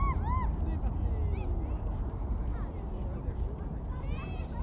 Dorval, QC, Canada - Woohoo !
Plane spotting at YUL airport (Montreal, Canada)
A young girl nearby enjoyed the plane that was about to liftoff :)
Zoom H2N, 4 channel mode. No editing